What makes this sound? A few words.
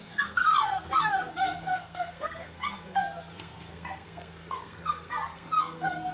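dog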